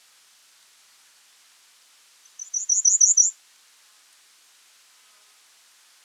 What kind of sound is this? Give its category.
Soundscapes > Nature